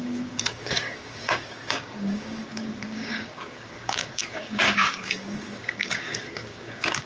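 Scattered sharp clicks and taps with brief rustles: hands handling and opening slime packaging.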